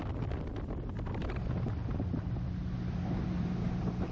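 Bass boat's outboard motor running at speed, with heavy wind buffeting on the microphone and water rushing past the hull; a steady low engine drone stands out from about halfway through.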